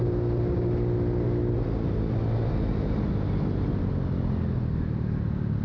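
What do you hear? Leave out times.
Vehicle engine running at a steady speed while driving, with road and wind noise.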